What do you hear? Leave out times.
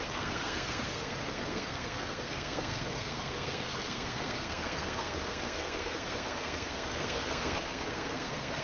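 Heavy rain from an approaching typhoon falling steadily, a constant hiss of drops, with a couple of faint ticks.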